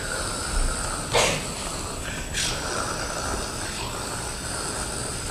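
A man's wordless vocal noises: two short, sharp, noisy breaths about a second apart, over a faint steady high tone.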